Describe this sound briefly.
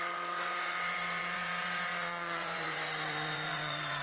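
Einhell TE-OS 2520 E electric orbital sander switched on and running free in the air.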